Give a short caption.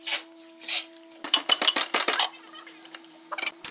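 Wooden workpieces being handled, fitted together and tapped: scattered sharp clicks and knocks in clusters, with a few brief scraping rubs, over a steady hum.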